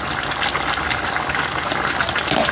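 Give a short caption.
Pot of goat-meat stock bubbling at a boil.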